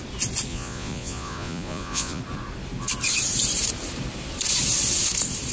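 T-handle reamer of a tubeless tyre puncture kit being worked in and out of the hole in the tread: a few sharp clicks and scrapes, then two bursts of hissing, about two and a half and four and a half seconds in, as air escapes from the punctured tyre past the tool.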